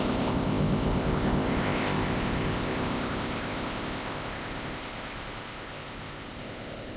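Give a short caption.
Ocean surf.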